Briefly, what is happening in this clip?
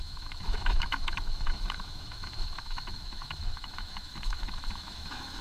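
Motorcycle riding over a rough, broken road: a low rumble of engine and wind with clusters of rattling knocks as the bike jolts over bumps.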